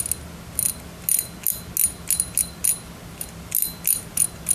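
Drag clicker of a Bullzen Berserk Immortal SW3500 saltwater spinning reel clicking as the spool turns against the drag: a run of sharp clicks, a few a second and unevenly spaced, with a brief pause a little past the middle.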